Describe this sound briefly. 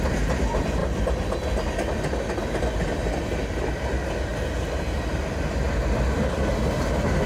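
Freight train boxcars rolling past: steel wheels on rail giving a steady rumble with clickety-clack.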